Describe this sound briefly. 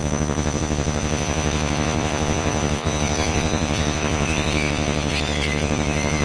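Helicopter running steadily, its rotor giving a rapid even chop over a constant engine drone, with a steady high whine above.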